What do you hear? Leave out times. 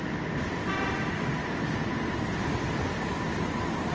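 Kobe Municipal Subway 5000-series train heard from inside the car while running: a steady rumble with a faint whine, gradually getting a little louder.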